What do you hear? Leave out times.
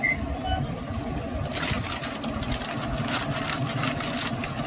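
Pellet smoker running with its lid open.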